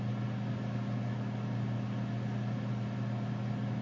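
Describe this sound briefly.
Over-the-range microwave oven running with a steady low hum while cooking a frozen steak.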